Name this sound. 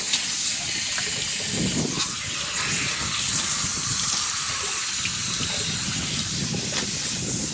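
garden hose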